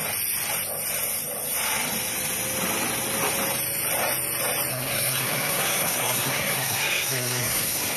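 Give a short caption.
Pressure washer running: a steady motor hum under the hiss of the high-pressure water jet spraying onto a car.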